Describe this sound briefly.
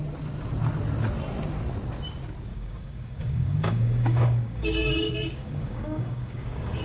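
Small motor scooter engine running, its revs rising and falling.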